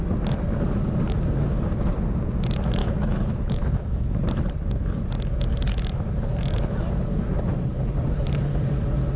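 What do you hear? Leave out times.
Continuous wind buffeting on the microphone of a camera mounted on a racing road bike, over road and tyre rumble from riding at speed in a group of cyclists, with scattered short sharp clicks.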